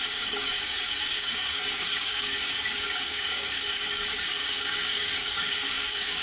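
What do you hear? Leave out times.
Water running steadily, an even hiss that does not change.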